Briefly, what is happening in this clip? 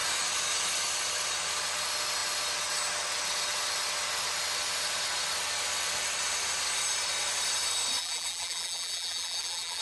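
Handheld angle grinder with a cutting disc running continuously and cutting into a cement-plastered wall: a steady high whine over gritty grinding noise, swelling and easing a little as the disc bites.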